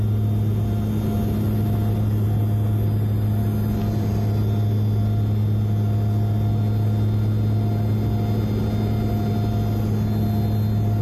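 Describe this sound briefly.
Airliner engines droning in the cabin on the landing approach: a loud, steady drone with a strong low hum that does not change.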